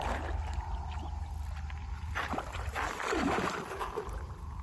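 A hooked mirror carp splashing and wallowing at the surface close to the bank as it is played: a splash at the start, another about two and a half seconds in, and the longest and loudest burst of splashing around three seconds in.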